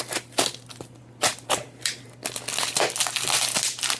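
Packaging being handled and unwrapped: a run of short crinkles and crackles, scattered at first and denser over the last second and a half.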